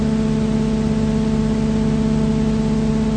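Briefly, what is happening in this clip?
A steady, unchanging hum of several fixed tones over a constant hiss, holding the same level throughout with no rise or fall.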